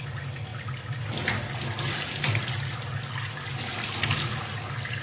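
Tap water running steadily into a stainless steel sink, the stream splashing over a young chimpanzee's hands. It cuts off suddenly near the end.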